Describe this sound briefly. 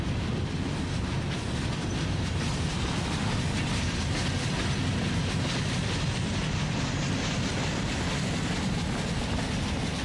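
Freight train's boxcars and covered hoppers rolling steadily past, steel wheels clacking over the rail joints, with wind buffeting the microphone.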